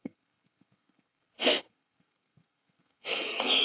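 A young woman's quiet, breathy laughter: a short puff of breath about one and a half seconds in, then a longer breathy laugh near the end.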